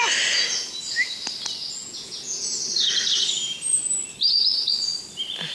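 Songbirds singing in the surrounding trees: high warbling trills and chirps that overlap one another, with a short run of rapid lower notes right at the start.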